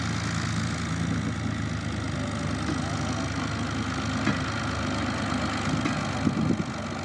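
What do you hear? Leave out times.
Tractor diesel engine running steadily as it hauls a trailer piled high with rolled straw bales.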